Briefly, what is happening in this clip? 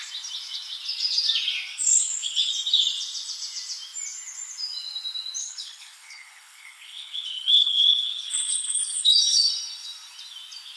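Songbirds singing in a busy chorus.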